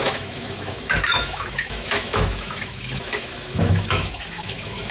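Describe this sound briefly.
Kitchen sink tap running while dishes are washed, with frequent clinks and knocks of dishes and utensils.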